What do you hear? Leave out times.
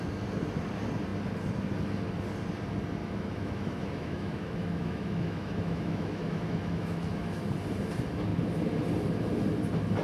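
Electric passenger train running steadily, heard from the driver's cab: even rolling noise with a steady motor hum, and a few faint clicks as the wheels cross points.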